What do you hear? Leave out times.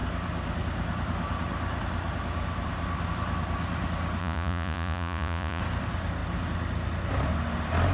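John Deere 260 skid steer's diesel engine idling steadily.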